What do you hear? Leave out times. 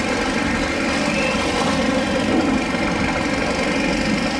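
A steady engine-like drone, an even hum of many steady tones that holds the same level throughout, with a few faint short high chirps.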